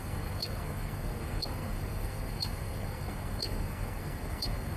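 Countdown timer ticking once a second, five sharp ticks counting down the seconds of a one-minute timed typing drill, over a faint steady hum.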